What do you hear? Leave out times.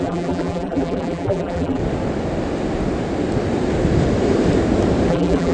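Steady rushing noise of sea surf on the beach mixed with wind buffeting the microphone, slowly swelling and easing.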